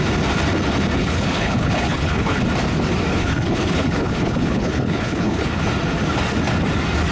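A train running at speed, heard from aboard out of an open window or door: a steady, unbroken rumble of wheels on the rails.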